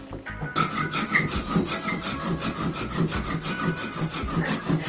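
Bow drill in use: a wooden spindle is sawn rapidly back and forth by a bow under heavy downward pressure in the notch of a wooden hearth board, giving a rhythmic grinding rub with a high squeak. This is the friction stage that heats the wood dust until it forms a coal.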